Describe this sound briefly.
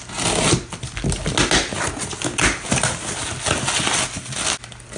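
Plastic wrap and packing tape being torn off a cardboard box, with plastic air-pillow packing crinkling as it is pulled out.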